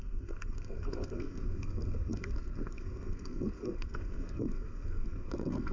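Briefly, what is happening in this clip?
Underwater sound picked up by a camera submerged on a coral reef: a muffled, steady low water rumble with scattered sharp clicks and knocks.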